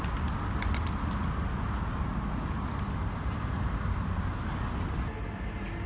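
Outdoor street background: a steady low rumble of noise with a few short high ticks about half a second in.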